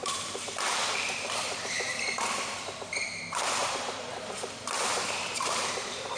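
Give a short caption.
Badminton rackets striking a shuttlecock.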